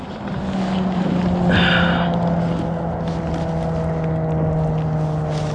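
A motor engine's steady drone, its pitch slowly falling. A short high-pitched squeal about one and a half seconds in.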